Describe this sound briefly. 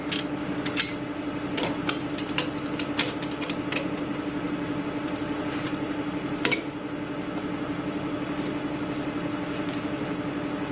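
DAF combi vacuum tanker lorry running with a steady hum.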